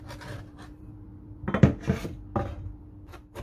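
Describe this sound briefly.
Cleaver chopping bell pepper on a wooden cutting board.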